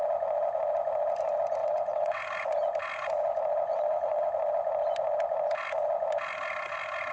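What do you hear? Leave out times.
Huina remote-control toy excavator's electric motors whining steadily as the boom and bucket move, the tone shifting briefly a few times as different motors switch in and out.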